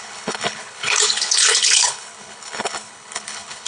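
Wet clicking and squelching of slip-covered fingers on soft clay on a potter's wheel, in a short burst about a second in. Otherwise near silence.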